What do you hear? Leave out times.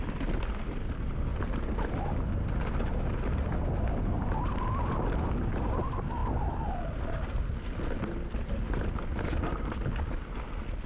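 Downhill mountain bike rolling fast over a dirt trail with roots and rocks: steady rush of wind on the microphone and tyre rumble, scattered knocks and rattles as the bike hits roots.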